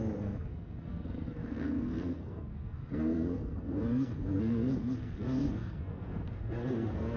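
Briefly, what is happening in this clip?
Dirt bike engine revving hard in repeated bursts, its pitch climbing and dropping again and again as the throttle is opened and closed.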